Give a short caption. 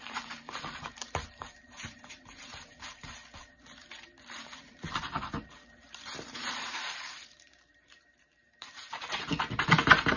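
Rapid scratching and rubbing strokes of a small pad scrubbing a blue coating off a printed picture board, in long bursts with short pauses, and the plastic sheet underneath crinkling now and then.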